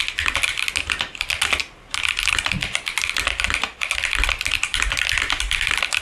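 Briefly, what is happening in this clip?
Fast, continuous typing on a 65% mechanical keyboard (KBDfans D65 with a polycarbonate plate) fitted with Salmon tactile switches lubed with Carbon GS1 and EPBT PBT keycaps.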